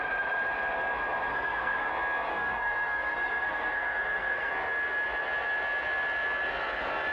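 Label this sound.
jet engine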